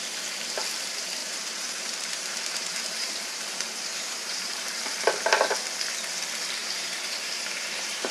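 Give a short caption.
Beef rib steak and sliced vegetables sizzling on an electric contact grill, a steady hiss, with a few short clicks of metal tongs against the grill plate as the vegetables are turned.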